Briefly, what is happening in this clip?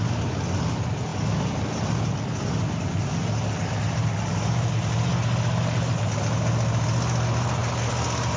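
Monster truck engines running at low speed as the trucks roll past, a loud, deep, steady engine tone that changes pitch only slightly.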